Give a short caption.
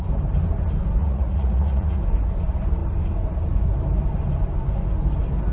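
A string of separate animal sound clips.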